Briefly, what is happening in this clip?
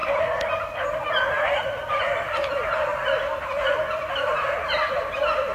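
A pack of beagles baying together while running a rabbit's scent trail, many voices overlapping.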